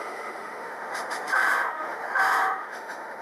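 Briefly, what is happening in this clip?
Model diesel locomotives' DCC sound decoders playing diesel prime-mover sound through small speakers.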